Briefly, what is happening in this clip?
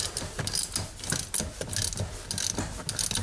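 Ratchet with a 12 mm socket clicking in short rapid runs as it works the nut off the shifter linkage bolt.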